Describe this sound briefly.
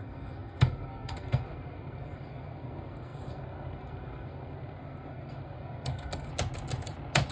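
Laptop cooling pad's fans running with a steady low hum. A laptop is set down on the pad with two knocks.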